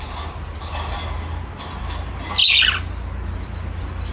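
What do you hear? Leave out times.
Pet budgerigars calling.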